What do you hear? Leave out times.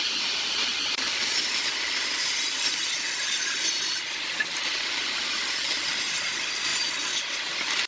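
Table saw ripping wooden boards lengthwise.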